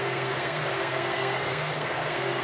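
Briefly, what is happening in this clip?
A cloth rubbing over a steel knife blade in two short spells.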